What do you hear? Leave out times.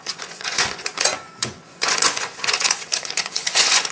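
Thin plastic MRE flameless-ration-heater sleeve and foil retort pouches crinkling and rustling in an irregular run of crackles as the hot pouches are worked out of the sleeve.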